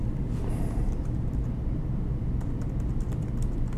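Typing on a laptop keyboard: irregular key clicks, thickest past the middle, over a steady low hum.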